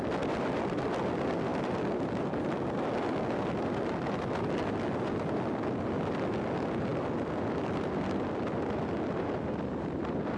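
Steady wind rushing over the microphone of a camera on a moving motorcycle, with motorcycle and traffic noise underneath.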